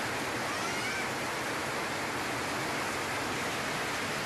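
Heavy monsoon rain pouring down, a loud, steady, even hiss.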